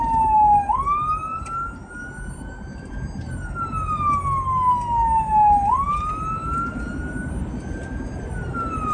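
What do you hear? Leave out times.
Fire department response vehicle's siren on a slow wail, heard from inside the cab.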